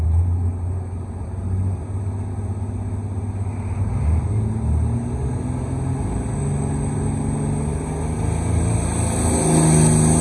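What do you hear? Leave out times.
Diesel engine of a pulling tractor at full throttle, dragging the weight-transfer sled and belching black smoke, its note wavering under the load.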